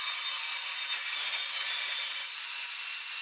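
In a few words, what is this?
table saw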